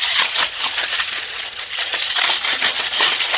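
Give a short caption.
Plastic bubble wrap being crumpled and pulled open by hand.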